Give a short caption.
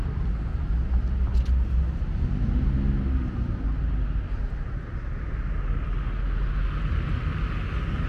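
Road traffic.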